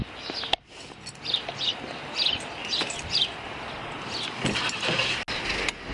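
Small birds chirping in quick, short, falling notes, with a sharp click about half a second in and a car door latch clicking open near the end.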